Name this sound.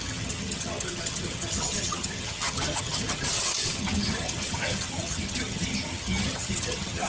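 dogs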